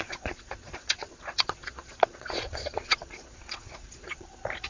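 Close-miked eating sounds: chewing a mouthful of rice and curry, with irregular wet clicks and smacks, along with fingers squishing rice and curry together on the plate.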